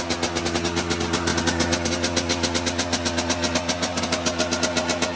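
Suzuki RM85's two-stroke single-cylinder engine running steadily just after a cold kick-start, with a fast, even pulsing beat.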